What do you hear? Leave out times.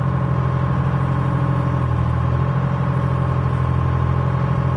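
Engine of a 1978 Dynahoe 160 tractor loader backhoe running steadily.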